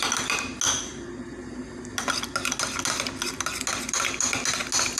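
Metal spoon stirring thick ogbono paste and hot soup stock in a glass bowl, rapid scraping and clinking against the glass, with a pause of about a second partway through.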